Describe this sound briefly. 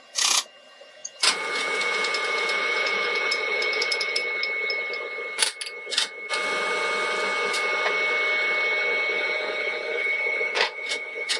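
Scattered clicks and taps of a utensil against a plate and a frying pan while shallots are scraped into the pan and stirred.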